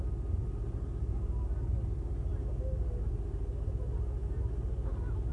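Boat motor running steadily, a low even drone with no change in pitch.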